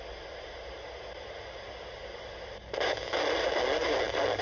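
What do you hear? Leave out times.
Small hand-crank emergency radio's speaker hissing with static while tuned to the NOAA weather band.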